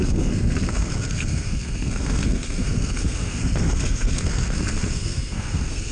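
Bird Aeris mountain bike riding fast down a dirt trail, heard from a camera mounted on the bike: a steady low rumble from the tyres on the ground with frequent knocks and rattles as the bike bounces over roots and bumps.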